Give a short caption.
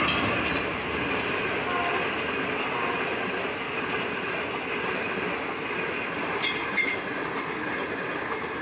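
Pakistan Railways Green Line express passing at speed.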